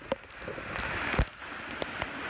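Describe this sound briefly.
Heavy wind-driven rain in a severe thunderstorm.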